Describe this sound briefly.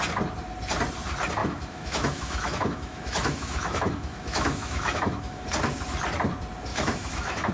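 HSP 1N K-cup filling and sealing machine running at production speed.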